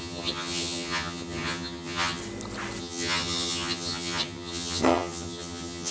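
Close-up eating sounds: a person chewing soft food, with irregular wet squishes and small clicks as plastic-gloved hands lift pieces from a saucy plate. A low steady hum runs underneath.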